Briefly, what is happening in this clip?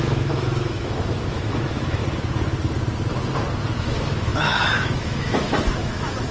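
Steady low engine rumble of motor traffic.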